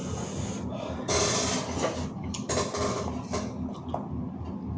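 A man breathing hard through his nose and mouth while chewing a mouthful of rice and sardines: several noisy breaths, the longest starting about a second in.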